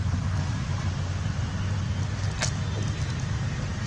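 Steady low outdoor rumble with one brief sharp click about two and a half seconds in.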